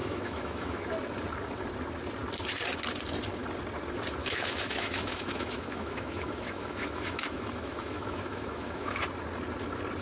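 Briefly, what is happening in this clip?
Steady bubbling hiss of a pot boiling on the stove.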